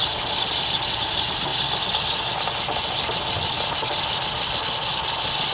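Saeco Exprelia Evo superautomatic espresso machine steaming and frothing milk through its milk carafe into a cup: a steady hiss with a thin, high whine riding on it.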